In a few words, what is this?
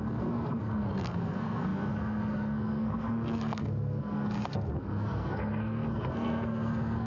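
jet ski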